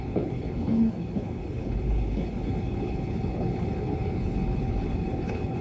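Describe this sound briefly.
A steady rumbling hum with a faint high whine, broken by a few faint clicks.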